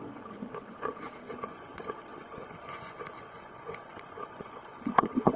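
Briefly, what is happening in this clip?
Scuba diver breathing through a regulator underwater: a short hiss on each inhale.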